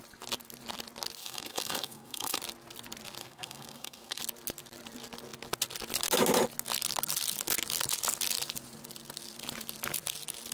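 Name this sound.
compressed air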